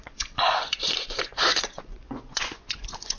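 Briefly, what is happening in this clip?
Close-up chewing of marinated black tiger prawns: many sharp, irregular crunches of prawn shell between wet, squishy chewing.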